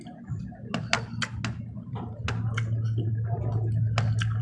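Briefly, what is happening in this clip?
Chewing of peanut M&M's, with sharp clicks as wooden chopsticks pick among the hard-shelled candies.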